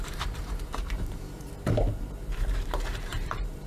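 Knife cutting peeled zucchini against a plastic cutting board: a few light taps, with one louder knock about two seconds in.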